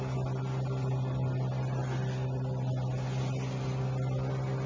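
Small wooden boat's engine running steadily underway, a constant low drone with a wash of water and wind noise over it.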